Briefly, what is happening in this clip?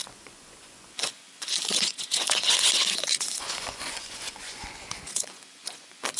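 Unboxing handling noises: plastic bags rustling, crinkling and tearing, with scattered clicks and knocks of parts and packaging.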